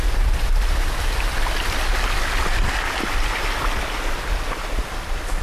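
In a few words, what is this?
wind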